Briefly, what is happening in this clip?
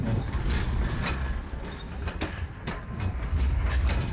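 Sheffield Supertram tram passing at close range: a steady low rumble.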